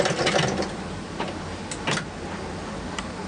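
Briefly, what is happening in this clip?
Cobbler's long-arm shoe-repair sewing machine stitching leather with a rapid clatter of needle strokes and a steady hum.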